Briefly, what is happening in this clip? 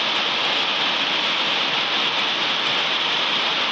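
Heavy rain pouring down in a steady, loud hiss.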